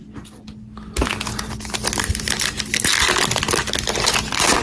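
Wrapper of a Topps Holiday baseball card pack being torn open and crinkled by hand: a dense crackle that starts about a second in, loudest in two bursts around three seconds in and near the end.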